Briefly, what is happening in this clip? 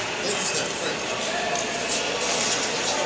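Indistinct voices echoing in an indoor ice rink, mixed with the scrape of skates and the clack of hockey sticks on the ice.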